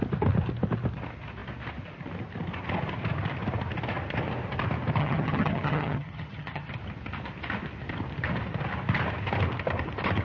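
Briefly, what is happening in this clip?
Hoofbeats of galloping horses, a dense rapid clatter on an old film soundtrack.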